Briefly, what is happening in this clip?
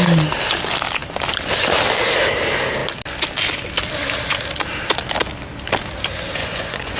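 Hands tearing apart a charred whole roast chicken: the burnt crust crackles and the meat pulls apart in a run of small irregular clicks and snaps, with the banana leaf underneath crinkling.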